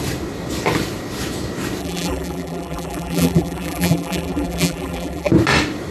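Soft knocks and taps of a kitchen knife and a foam plate on a table as a fried burger patty is cut, with the loudest double knock near the end.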